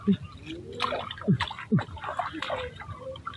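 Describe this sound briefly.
Hands groping through a shallow muddy puddle, giving scattered small plops, drips and squelches of water and mud.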